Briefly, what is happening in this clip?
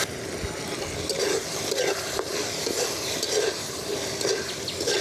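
Onion-tomato curry masala sizzling and bubbling in an aluminium karahi.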